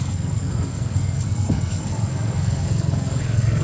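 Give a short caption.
Steady outdoor background noise: a constant low rumble with a thin, high-pitched whine held on one note, and a few faint short chirps.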